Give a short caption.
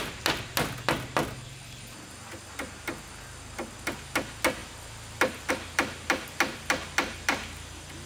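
Hammer driving nails into wood.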